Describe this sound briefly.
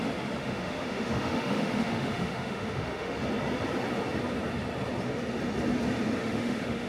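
A long rake of empty timber wagons on a freight train rolling steadily past, a continuous noise of steel wheels running on the rails.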